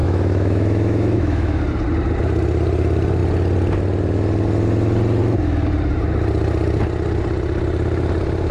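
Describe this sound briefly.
Harley-Davidson Shovelhead V-twin engine running.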